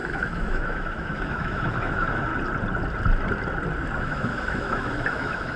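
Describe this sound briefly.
Underwater ambience on a scuba dive: a steady hiss.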